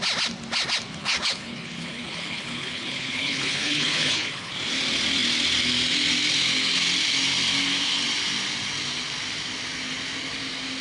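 Indian ringneck parakeet giving a short wavering whistle, then a quick run of sharp, clipped calls in pairs over about a second. After that a steady rushing background noise swells and fades.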